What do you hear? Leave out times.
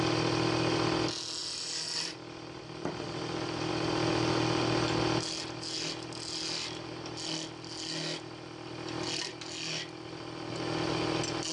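Wood lathe spinning a long wooden spindle while a hand-held turning tool cuts into it, throwing off shavings: a rough cutting noise that swells and drops away with each pass of the tool, over a steady motor hum.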